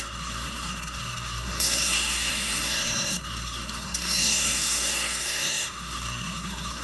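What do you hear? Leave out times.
Ryobi 6-inch bench grinder running with a steady hum while a lawnmower blade is drawn across the spinning wheel to sharpen its cutting edge.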